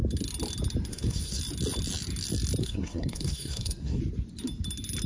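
Fishing reel being cranked to bring a hooked lake trout up to the boat. A fine mechanical whir runs from just after the start until nearly four seconds in, over irregular low knocks.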